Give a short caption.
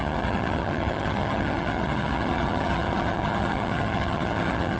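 Caterpillar D7 crawler dozer's diesel engine running steadily as the dozer works, pushing brush and snow with its blade.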